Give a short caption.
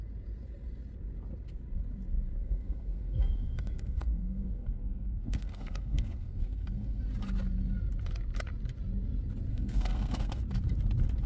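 A car driving along a road: a steady low engine and road rumble with scattered clicks and rattles.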